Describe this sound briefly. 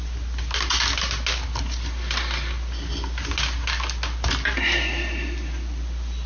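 Scattered small plastic clicks and taps as plastic tubing is handled and pushed into a quick-connect fitting on a reverse osmosis filter unit, over a steady low hum.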